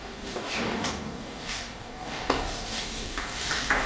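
Whiteboard duster rubbing across a whiteboard in repeated short wiping strokes, getting louder and quicker near the end as marker writing is erased.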